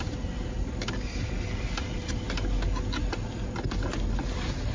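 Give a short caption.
Steady low rumble inside a car cabin, with a few small clicks and rustles as a wet wipe is pulled from its plastic container and handled.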